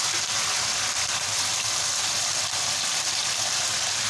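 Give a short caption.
Hot oil sizzling steadily in a nonstick wok as garlic-ginger paste fries with onion paste, stirred in with a wooden spoon.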